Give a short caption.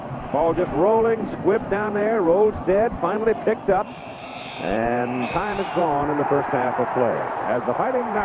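Voices that sound like speech but were not picked up as words, over the steady noise of a large stadium crowd, as heard on an old TV broadcast.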